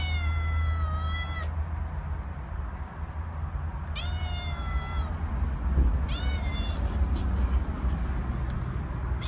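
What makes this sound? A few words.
cat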